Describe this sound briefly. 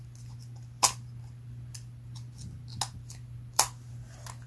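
Irregular sharp plastic clicks and knocks from a jointed toy dinosaur figure being handled, its limbs and moving parts worked by hand. A faint steady low hum sits underneath.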